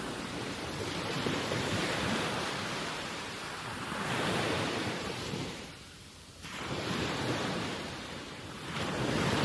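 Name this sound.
wind and waves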